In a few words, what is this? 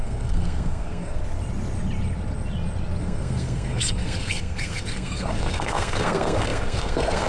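fish splashing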